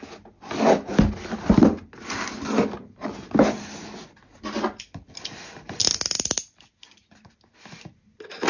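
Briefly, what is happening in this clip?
A cardboard shipping box slit with a utility knife and torn open by hand: irregular bursts of packing tape and cardboard tearing, with scraping, rustling and handling knocks.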